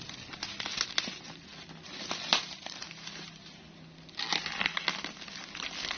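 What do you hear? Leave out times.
Plastic wrapping and packing tape on a parcel crinkling and crackling as it is handled and slit with a box cutter, with scattered sharp crackles.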